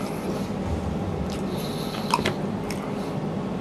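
A person chewing a mouthful of pulled pork poutine (gravy-soaked fries, cheese curds and pulled pork), with quiet wet mouth sounds and a few small clicks, one sharper tick about two seconds in. A faint steady hum lies underneath.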